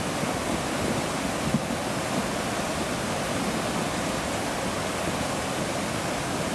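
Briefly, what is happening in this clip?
Flash-flood water in a creek rushing and churning in a steady, loud torrent.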